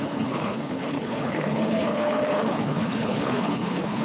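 Engines of several racing sit-down jet skis running hard, overlapping, their pitch rising and falling as the riders work the throttle through a buoy turn.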